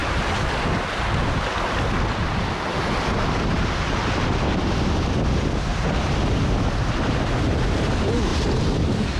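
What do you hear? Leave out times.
Waves washing and foaming over a shoreline of rounded boulders, with wind buffeting the microphone in a continuous low rumble.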